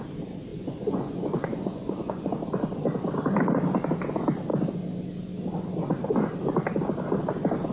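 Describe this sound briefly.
Hoofbeats of a galloping horse on dirt.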